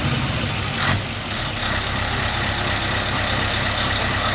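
Heavy truck's diesel engine idling, a low steady throb from its side exhaust. About a second in there is a short sharp noise, after which the engine note is a little quieter.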